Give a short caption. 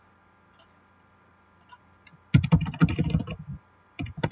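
Typing on a computer keyboard: two quick bursts of keystrokes.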